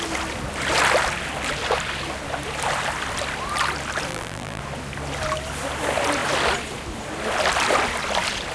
Duna River Beach ZOOM0001
vast, Nature, beach, shore, Peoples, water, Humans, waves, Wind, Spring, Ocean, River, sea, soundscape